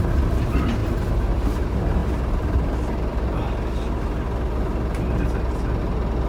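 Steady low rumble of the DMV's diesel engine running, heard from inside the cabin.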